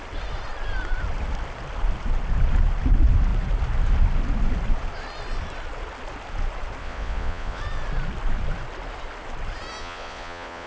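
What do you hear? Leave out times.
Creek water running steadily over a shallow bed.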